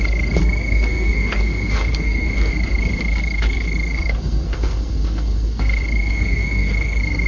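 Night ambience of a cricket chirping in one steady high trill, which breaks off for about a second and a half midway, over a low rumble with scattered faint clicks.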